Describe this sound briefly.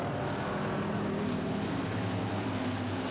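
A field of stock cars racing around the track, several engines running hard together.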